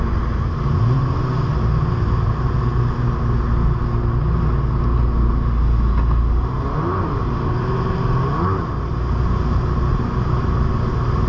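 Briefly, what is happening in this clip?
Jet ski engine running at speed, its pitch rising and falling again and again as the throttle changes, over the hiss of water.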